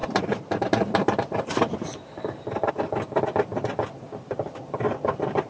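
Pen writing on paper: quick scratching strokes and light taps of the tip as letters and numbers are written, with a short lull a little past one and a half seconds in.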